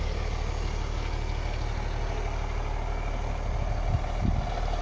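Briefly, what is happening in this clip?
MAN TGX 18.500 truck's straight-six diesel idling steadily.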